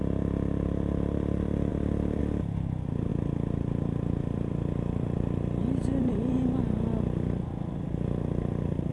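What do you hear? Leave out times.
Royal Enfield Bullet's single-cylinder engine running steadily while the motorcycle is ridden along the road.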